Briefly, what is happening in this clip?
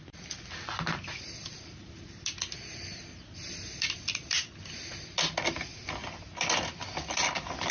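Small socket ratchet clicking as it runs down the bar nuts on a chainsaw.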